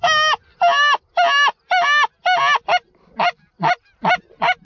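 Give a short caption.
Goose honks: about a dozen loud calls in quick succession, the first few longer.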